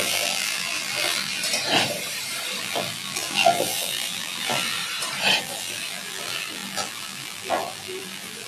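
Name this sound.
frying food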